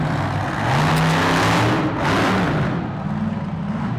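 Cyclops monster truck's engine revving hard, its pitch rising and falling with the throttle, then growing quieter about three seconds in as the truck drives away across the arena.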